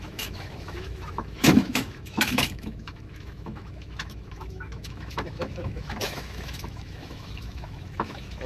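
Water lapping against the hull of a drifting outrigger fishing boat over a steady low rumble, with two sudden louder sounds about one and a half and two seconds in.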